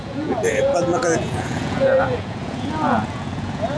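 A man speaking in short, halting phrases, with steady street traffic noise underneath.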